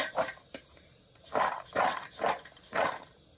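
A dog barking: two quick barks at the start, then a run of four barks about half a second apart.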